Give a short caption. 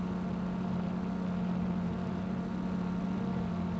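Hubsan X4 Pro H109s quadcopter's motors and propellers buzzing in flight, a loud steady hum picked up by the drone's own onboard camera.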